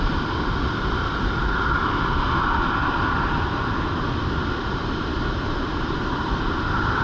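Heavy surf from a large typhoon swell breaking along a sandy beach: a steady rush that swells now and then. Wind buffets the microphone.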